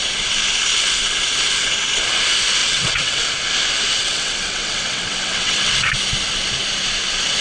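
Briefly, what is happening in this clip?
Jet ski running at speed, its engine under a steady rush of wind and spray on the microphone, with a few sharp knocks as the hull hits waves.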